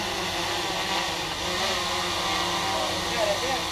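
Small quadcopter drone's motors and propellers whirring steadily in flight.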